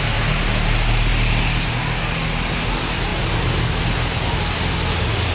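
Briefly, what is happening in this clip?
Heavy water gushing down a wall and splashing into floodwater, a loud, steady rush.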